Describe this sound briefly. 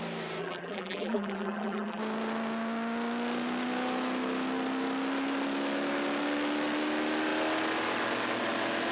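A 700+ hp Pontiac Trans Am race car's V8, heard from inside the cabin while driven hard on track. The engine pitch climbs under acceleration and drops at each upshift.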